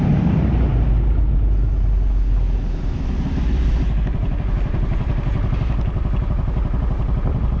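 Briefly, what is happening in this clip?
Suzuki Burgman AN400 maxi-scooter's single-cylinder engine running on the move over a steady rushing noise.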